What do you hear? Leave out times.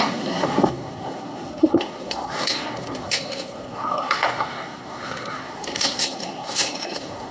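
A knife cutting and prying pieces of crisp puffed-rice and jaggery chikki off a greased surface, and the pieces being set on a plate: an uneven string of light clicks, scrapes and crunches.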